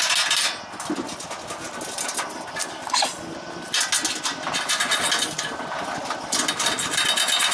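Ratchet wrench with an 11 mm socket clicking in three quick runs as it backs out the bolts holding a gas grill's side shelf, with one short sharp chirp a little before halfway.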